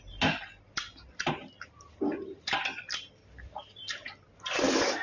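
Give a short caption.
Close-miked eating of instant noodles in soup: wet chewing and sharp clicks.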